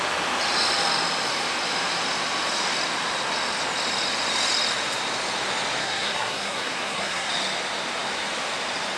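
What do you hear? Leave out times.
Rain on a city street with motor traffic passing on the wet road: a steady, even hiss.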